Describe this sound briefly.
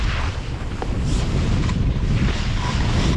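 Wind buffeting the microphone with a heavy low rumble while skiing, and skis hissing through powder snow.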